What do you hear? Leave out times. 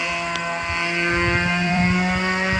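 Hot Stick RC model airplane's engine droning steadily in flight.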